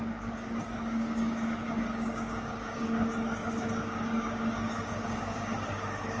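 Diesel engine of a Class 43 HST power car running with a steady, even hum as the train rolls slowly into the platform.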